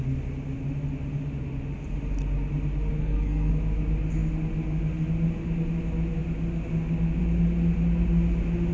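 Steady mechanical hum inside a large aerial tramway cabin running along its track ropes. A low tone steps up slightly in pitch and grows louder about three and a half seconds in.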